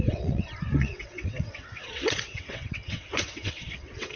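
A thin switch of twigs swung and struck three times, sharp cracks about a second apart, driving a cow up into a cargo rickshaw trailer.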